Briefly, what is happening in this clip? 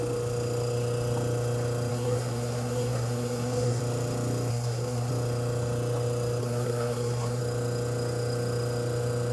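Frigidaire Meter-Miser refrigerator compressor running with a steady low hum on a test refrigerant charge, cooling normally with its current settled at about 1 amp.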